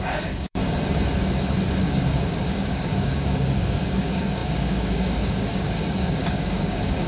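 Bus engine running with road noise, heard from inside the driver's cab while driving: a steady low hum. The sound cuts out for an instant just under a second in.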